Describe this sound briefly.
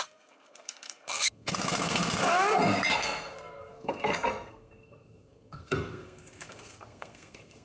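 Impact wrench hammering out the flywheel bolts of a 4G63 engine in short rattling bursts.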